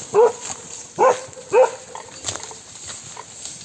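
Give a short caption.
A dog barking: about nine short, sharp barks in two runs.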